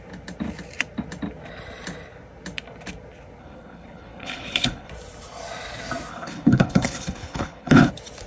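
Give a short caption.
Cardstock layers being handled, positioned and pressed down by hand on a glass craft mat.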